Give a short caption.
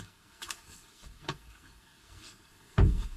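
Clothes on wire hangers being handled and put away: scattered light clicks and ticks.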